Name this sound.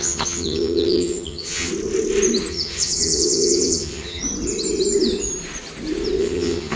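pigeon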